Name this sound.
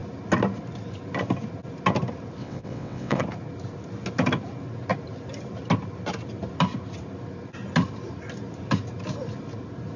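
knocks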